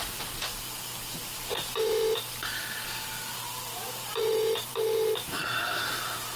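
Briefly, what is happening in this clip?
British telephone ringing tone heard through a phone's speaker as an outgoing call rings out.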